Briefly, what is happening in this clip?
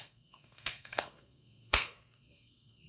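Plastic toy guns being handled: irregular sharp clicks and knocks of hard plastic parts.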